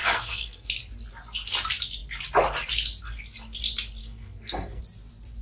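Water splashing and dripping into a plastic basin as a baby monkey is washed by hand, with water scooped over it and running off its fur. There are several irregular splashes.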